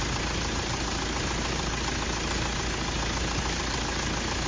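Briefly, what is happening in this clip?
BMW 3 Series E90 engine idling steadily, with the air conditioning running, heard from the open engine bay.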